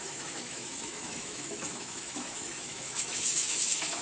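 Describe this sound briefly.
Water running steadily from a tap into a plastic bucket.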